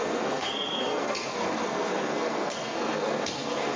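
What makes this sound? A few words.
anvil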